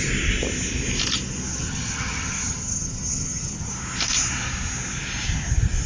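Outdoor ambience: wind rumbling on the microphone under a steady high hiss, with three short clicks, about a second and a half, four seconds and six seconds in.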